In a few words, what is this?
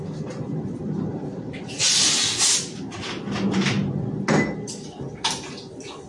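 water tap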